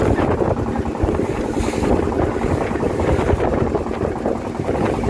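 Small wooden motor fishing boat running through choppy sea. The hull slaps into the waves and spray splashes over the bow, mixed with the engine and wind buffeting the microphone.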